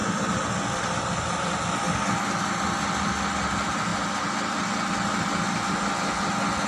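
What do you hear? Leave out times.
Steady mechanical hum of a running machine, holding several fixed tones, with a few faint clicks.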